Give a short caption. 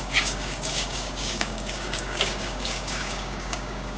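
Carving knife slicing through a roast chicken's crisp skin and breast meat: irregular short crisp scrapes and soft squishing sounds, over a steady low hum.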